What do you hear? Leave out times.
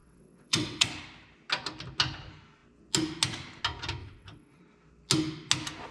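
Hand-tool work on a 12-bolt Chevy rear differential: sharp metallic clanks and clicks from a ratchet wrench on the housing and bolts, coming in short clusters with pauses between.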